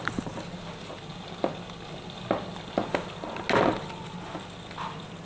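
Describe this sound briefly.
Plastic toy race-track strips and connectors being handled and pushed together: scattered light clicks and knocks.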